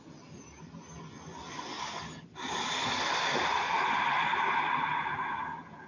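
A woman breathing slowly and audibly while holding a deep seated stretch. There is a short, faint breath about a second in, then a longer, louder breath of about three seconds.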